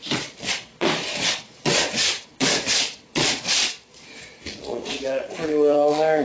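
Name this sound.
trowel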